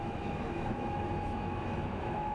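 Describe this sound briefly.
Kintetsu 22000-series electric train running, heard from inside the motor car: steady wheel-and-rail rumble.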